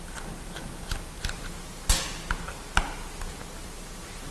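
Torx screwdriver backing screws out of a DeWalt DW411 palm sander's housing: about seven irregular small clicks and ticks, the loudest a sharp click about two seconds in.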